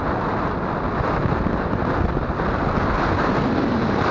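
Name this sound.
wind noise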